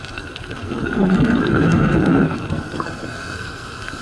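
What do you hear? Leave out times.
Scuba regulator exhaust bubbles, heard underwater.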